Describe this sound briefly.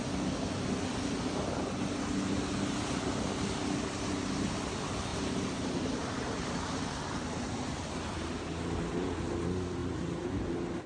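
Jet ski engine running steadily at speed, mixed with rushing water and wind noise on the microphone.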